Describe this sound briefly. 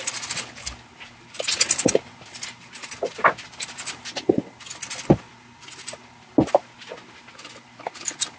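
Hand trigger spray bottle squirting liquid onto a cast-iron forge base in runs of short spraying hisses, with light clicks and knocks from the bottle and the metal being handled.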